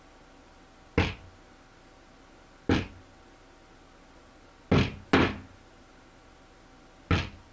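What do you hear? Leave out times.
Hammer driving nails through the edge of a beaver pelt into a wooden board.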